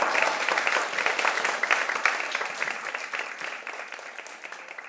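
Small audience applauding: dense, quick clapping that thins out and fades away toward the end.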